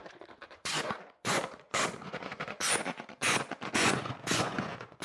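Hand balloon pump inflating a 260 twisting balloon: about eight quick air strokes, roughly two a second, starting about half a second in.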